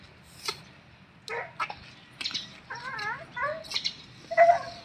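Newborn elephant calf suckling at its mother's teat: scattered short clicks, a wavering squeaky call about halfway through, and a brief louder squeak near the end.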